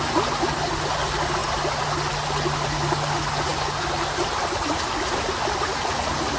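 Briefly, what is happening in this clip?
A small, shallow forest stream trickling and burbling over stones and pebbles as a steady rush of running water.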